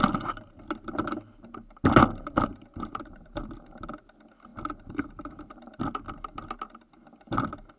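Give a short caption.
Footsteps going down stone steps, with knocks and rubbing from the small camera being carried.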